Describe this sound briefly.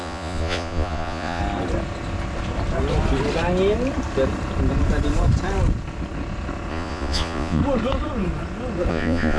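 A boat engine running with a steady hum, under people talking.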